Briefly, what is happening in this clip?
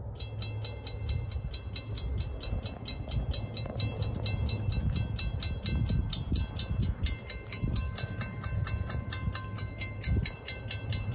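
Railroad grade-crossing warning bell ringing in rapid, even strokes.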